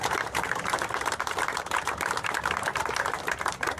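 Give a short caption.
Crowd applauding.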